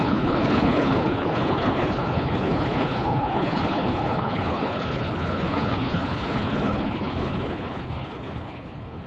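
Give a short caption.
Western Railway suburban electric multiple-unit train crossing a steel girder bridge.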